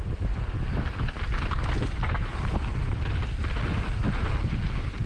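Wind rushing over the microphone of a mountain biker riding at speed, a steady low rumble with scattered short knocks and rattles from the bike over rough ground.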